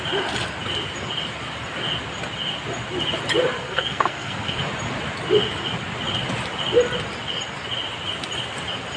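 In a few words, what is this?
insects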